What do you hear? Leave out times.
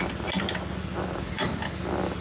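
Open-end wrench clicking and clinking on hydraulic hose fittings as they are tightened: scattered small metal ticks.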